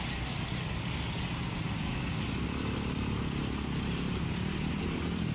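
Many small motorcycles and scooters idling, then pulling away together, their engines swelling and revving about halfway through.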